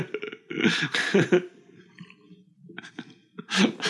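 Short, breathy vocal sounds from a person close to the microphone, in a few brief bursts with near-silent gaps between.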